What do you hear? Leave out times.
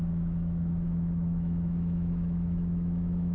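Mitsubishi Lancer Evolution IX turbocharged four-cylinder engine climbing in revs.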